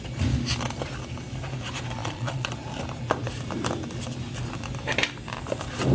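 Fingers handling and prying open a small cardboard box: a string of light scratches, clicks and scrapes on the card, with a louder rustle near the end, over a steady low hum.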